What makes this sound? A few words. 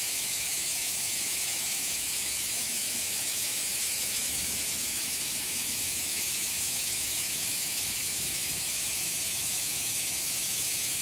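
thunderstorm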